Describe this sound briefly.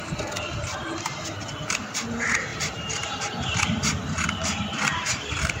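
Small scissors snipping through folded paper, a scatter of light irregular clicks, over a low outdoor rumble.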